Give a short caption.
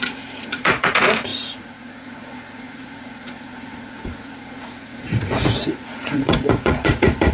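Hammer blows on a part fitted to the shaft inside a Zündapp KS600 gearbox's aluminium casing.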